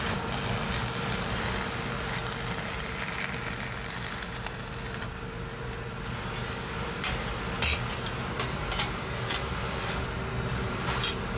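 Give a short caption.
Electric arc (stick) welding crackling and sputtering steadily over a steady hum.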